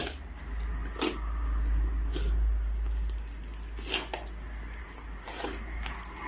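Crunchy slime packed with small balls being pressed and kneaded by hand: squishing with irregular crisp crackles and pops, about one sharper crunch every second or so.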